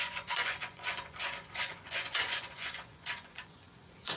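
Small socket ratchet clicking in short back-strokes, about two clicks a second, as it backs off the 10 mm nut on top of a Predator 212 engine's throttle assembly. A single louder, sharp knock comes near the end.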